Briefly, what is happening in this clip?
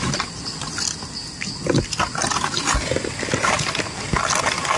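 Rustling of dry leaf litter and a knife scraping and picking in soil as a mushroom is dug up and its stem trimmed, with many small irregular clicks and crackles.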